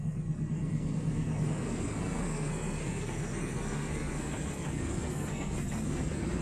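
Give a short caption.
Diesel freight locomotive approaching and passing close.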